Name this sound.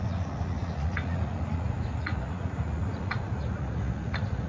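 ticking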